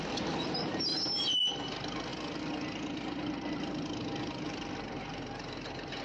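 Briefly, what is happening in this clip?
Heavy dump truck engine sound running steadily.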